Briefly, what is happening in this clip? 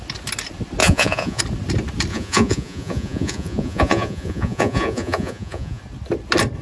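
Irregular metallic clicks, clinks and knocks as a crude home-made bushing press tool is loosened off and handled, after pushing the rubber insert out of a lower shock bushing.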